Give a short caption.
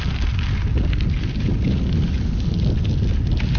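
Wind buffeting an action camera's microphone on a moving gravel bike: a steady low rumble, with a constant crackle of 38 mm Schwalbe G-One Ultrabite tubeless tyres rolling over loose gravel.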